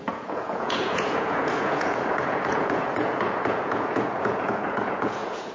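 Small audience applauding: the clapping starts just after the start, swells within the first second with single louder claps standing out, and fades out near the end.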